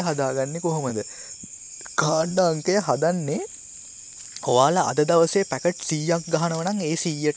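A man talking in Sinhala in three phrases with short pauses between them, over a faint steady high-pitched tone.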